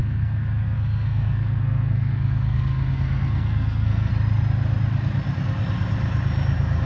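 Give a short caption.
GE U20C diesel-electric locomotive's V12 diesel engine running with a deep steady throb, growing louder as the train approaches and passes.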